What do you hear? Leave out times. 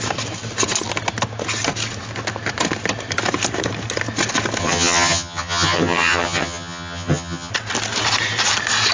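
Plastic under-dash trim panel of a GMC Yukon XL Denali being pried off and handled: irregular clicks, scrapes and rattles.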